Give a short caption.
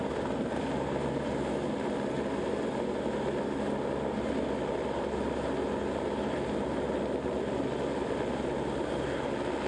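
Orange County Sheriff's single-engine turbine helicopter sitting on the ground with its rotor turning, a steady loud rotor-and-engine din under a high turbine whine.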